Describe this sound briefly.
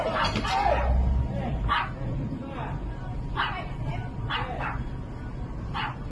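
A dog barking several times in short sharp yaps, with people's voices and a steady low street hum.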